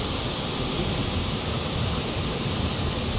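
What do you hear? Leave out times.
Steady outdoor background noise with faint far-off voices.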